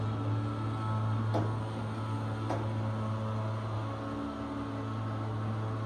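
Heavy diesel engines of a dump truck and excavator running at a steady idle, a low even hum. Two short sharp clicks about a second in and again a second later.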